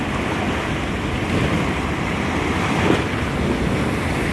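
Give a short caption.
Gulf surf.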